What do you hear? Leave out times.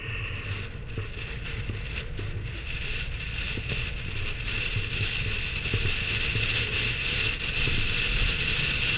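Wind and road noise picked up by a camera on the hood of a moving car.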